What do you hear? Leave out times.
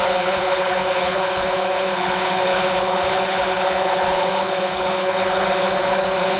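DJI Phantom 4 Pro quadcopter hovering close by: the loud, steady buzzing whine of its four electric motors and propellers.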